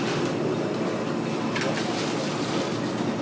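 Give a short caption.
Steady fish-market background noise: a low hum under a wash of noise like running water.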